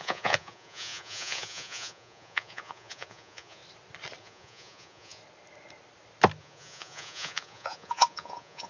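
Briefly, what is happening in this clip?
Small clicks, taps and knocks of a glass paint bottle, a paper cup and tools being handled on a work table.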